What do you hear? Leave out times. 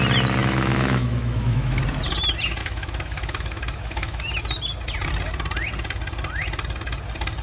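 Tractor engine sound starting and running under load.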